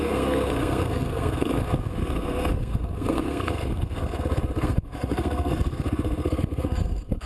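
Off-road motorcycle engine pulling hard up a rough track, then easing off about two and a half seconds in and running at low revs. Another trail bike's engine runs close by, and a few sharp knocks and rattles come near the end.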